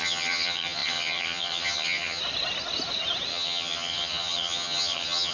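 A chorus of many birds calling at once: dense, overlapping short chirps and quick whistled glides, over a steady stream of lower chattering notes.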